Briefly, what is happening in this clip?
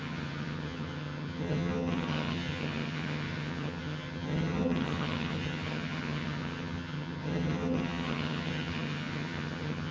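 Nissan Skyline 400R's 3.0-litre twin-turbo V6 revved in place through a NISMO Sports Titanium Muffler, heard from just behind the tailpipes.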